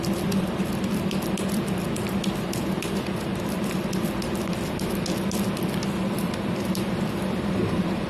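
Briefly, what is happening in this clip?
Wet slate pencil paste squelching as it is squeezed and kneaded by hand in a bowl, with many small sharp wet clicks and crackles at an uneven pace, over a steady low hum.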